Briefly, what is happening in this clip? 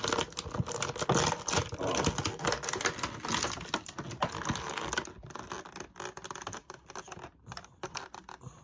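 An action figure being worked out of its packaging.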